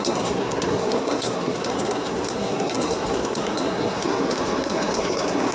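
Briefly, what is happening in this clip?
Oil in a wok of freshly fried dried fish, garlic and chillies sizzling softly, with scattered small pops and crackles.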